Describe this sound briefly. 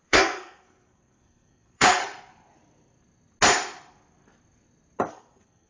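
Sledgehammer striking a tube set over a connecting rod, driving a corroded, seized piston down out of a Mopar 400 engine block's cylinder.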